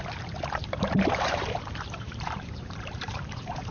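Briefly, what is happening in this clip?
Muddy shallow water being stirred and splashed by hands and wading legs: irregular sloshing and trickling.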